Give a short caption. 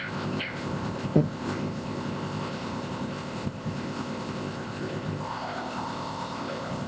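Heavy diesel engine running steadily at a constant level, working the lift as a narrow-gauge brake van is hoisted on straps.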